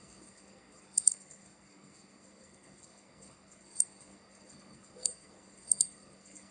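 Computer mouse clicking: short, sharp single and double clicks, a pair about half a second in, then singles and pairs every second or so toward the end, over a faint steady electrical hum.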